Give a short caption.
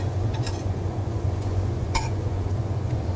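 Metal spatula clinking against the baking pan and the serving board as baked plaice is lifted off the bone.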